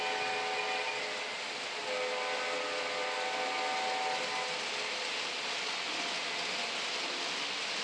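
O gauge model trains rolling on three-rail track with a steady rumble, while a model diesel locomotive's sound system blows a multi-note horn twice: a short blast at the start and a longer one from about two seconds in.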